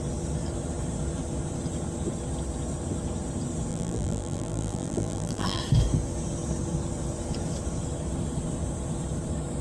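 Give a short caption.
Air conditioner running with a steady hum and a couple of steady tones.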